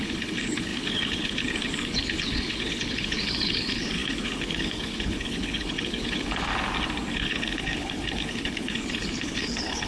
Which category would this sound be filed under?
Soundscapes > Nature